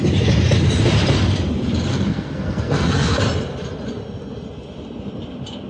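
Double-stack intermodal well cars rolling past at close range, their wheels clacking over the rail joints. The sound drops away about three and a half seconds in and fades as the end of the train moves off.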